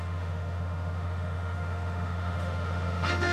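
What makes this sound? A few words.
truck air horn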